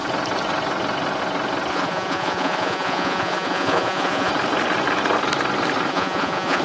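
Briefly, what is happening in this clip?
A 4x4 pickup truck's engine idling steadily.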